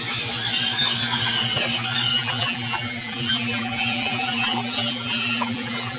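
WPL D12 RC pickup truck's small electric motor and gearbox whirring and whining as it drives loaded over dirt, the whine's pitch wavering with the throttle over a steady low hum.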